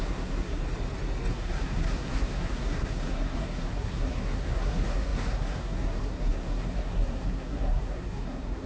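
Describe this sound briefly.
Steady low rumble of a moving vehicle with a faint steady hum, unchanging throughout.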